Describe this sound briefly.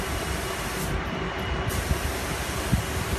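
A steady mechanical hum and hiss, with a few faint clicks of scissors snipping a plastic repair patch.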